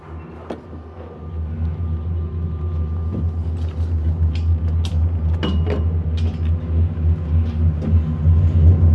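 Doppelmayr cabriolet gondola cabin running along its haul rope: a low mechanical rumble that builds and grows loud, with scattered clicks and a brief clatter about five and a half seconds in as the cabin runs past a lift tower and its sheaves.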